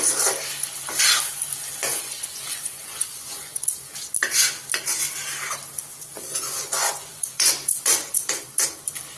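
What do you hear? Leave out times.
Steel spoon stirring and scraping spiced pumpkin pieces around a metal kadai.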